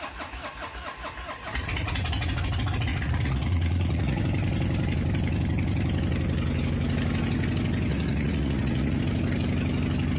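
An engine cranked by its starter with a quick pulsing rhythm, catching after a little under two seconds and then running steadily.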